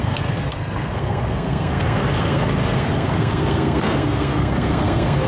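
Steady low rumble of a street-food stall's wok gas burner mixed with passing street traffic, with a few sharp clicks about half a second in and again past the middle.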